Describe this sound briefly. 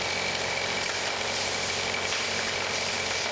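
Vibratory conveyor running, its vibrating deck shaking a mass of ceramic tiles along so they clatter against each other and the pan in a steady, dense rattle over a constant machine hum.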